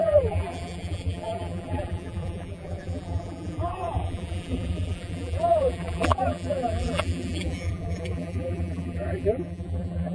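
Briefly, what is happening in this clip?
ATV engine running steadily at racing speed, picked up by the rider's helmet camera.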